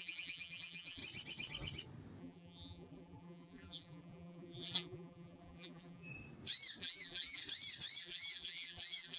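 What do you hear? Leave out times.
Olive-backed sunbird singing.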